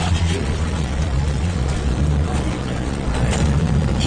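Steel ladle scraping and knocking against a large iron wok as egg fried rice is stir-fried, a few sharp scrapes over a steady low rumble. The sound breaks off suddenly near the end.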